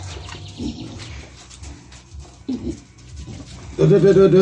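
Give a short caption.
A dog whining while begging for a treat.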